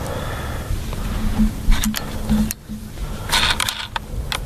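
Handling noise: a few sharp clicks about two seconds in, then a quick cluster of clicks and rustles near the end, over faint outdoor background.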